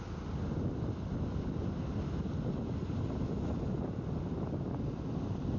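Wind blowing on the microphone, a steady low rumble, with waves washing against the shore rocks.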